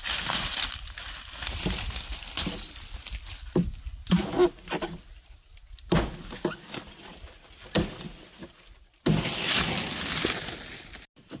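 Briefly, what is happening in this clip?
Irregular knocks, clinks and clatter of objects being handled and set down, with stretches of rustling in between.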